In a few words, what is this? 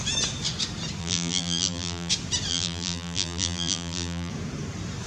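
animal calls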